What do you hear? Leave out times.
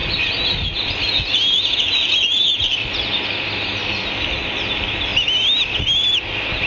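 Osprey chicks chirping: a continuous string of short, high chirps, typical of begging at feeding time.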